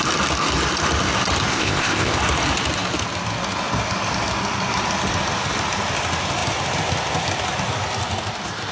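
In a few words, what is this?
model train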